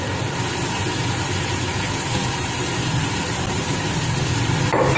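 Chicken keema sizzling in a frying pan while tomato paste is poured in, a steady low hiss. About five seconds in, a few sharp knocks.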